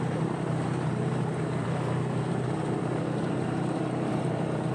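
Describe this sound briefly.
Motorcycle engine running steadily while riding, over a constant rush of noise.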